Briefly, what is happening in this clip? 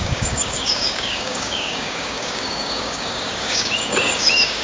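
Songbirds singing.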